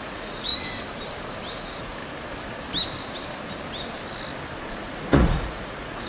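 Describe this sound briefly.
Insects chirping in a high, rapidly repeating pulse.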